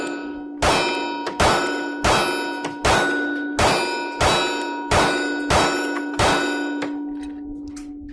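Sig P365XL 9mm pistol fired eleven times in a steady string, each shot clanging on a steel target that rings on between shots and fades after the last. The string runs without a stoppage. A softer knock comes near the end.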